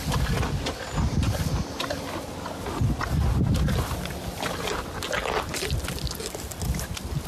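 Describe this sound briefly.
A pony biting and crunching carrot pieces taken from a hand: irregular sharp crunches and clicks.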